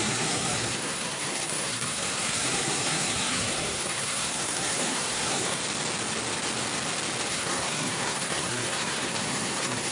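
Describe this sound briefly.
A powerboat's twin Scania 12-litre six-cylinder diesel engines running at speed under a heavy, steady rushing noise of wind and water.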